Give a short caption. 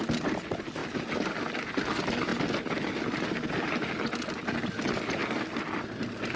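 Polygon Siskiu T8 full-suspension mountain bike descending a loose, rocky trail: tyres crunching over gravel and stones, with frequent knocks and rattles from the bike as it hits rocks.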